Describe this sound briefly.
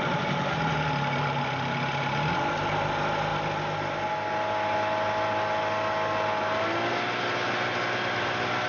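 1975 Evinrude 40 hp two-stroke outboard running steadily at low throttle, back in service with one spark plug threaded into a thread-repair insert.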